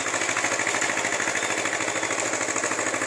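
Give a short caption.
A John Deere L tractor's small two-cylinder engine running steadily at work, a quick, even chugging.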